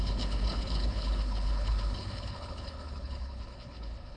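Piper Cherokee Six's six-cylinder Lycoming engine and propeller running at low taxi power, heard from inside the cabin; the sound eases slightly about halfway through.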